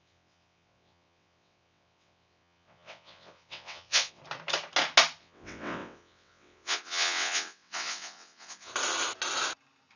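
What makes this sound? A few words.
metal parts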